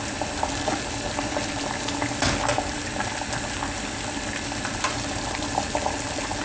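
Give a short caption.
Water at a rolling boil in a stainless steel saucepan on a gas burner, bubbling steadily.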